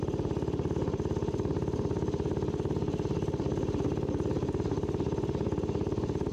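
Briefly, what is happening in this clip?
Minibike's small engine running loud and steady while being ridden along a trail, holding an even pitch throughout.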